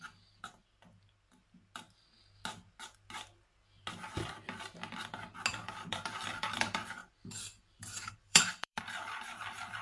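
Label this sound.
spoon stirring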